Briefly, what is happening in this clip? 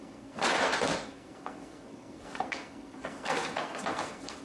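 Brown paper shopping bag crinkling and rustling in irregular bursts as kittens scramble and pounce inside it.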